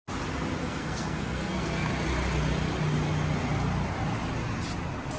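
Car running, with a steady engine hum and road noise.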